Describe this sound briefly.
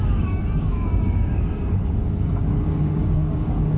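Airbus A319 cabin noise at a window seat during descent: the steady roar of the engines and airflow.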